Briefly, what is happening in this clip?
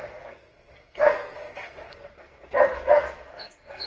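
Nightingale singing: fast runs of sharp clicking and rattling notes, a raspy phrase, and now and then a string of short high whistles, with brief pauses between songs.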